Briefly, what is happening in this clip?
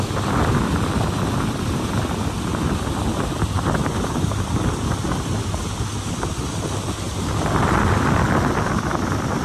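Wind buffeting the microphone on a moving speed boat, over a steady low drone from the boat's engine.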